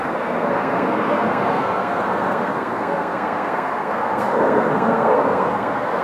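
Airbus A320-214 jet engines (CFM56-5B turbofans) at climb power just after takeoff: a steady rumble that swells a little about four and a half seconds in.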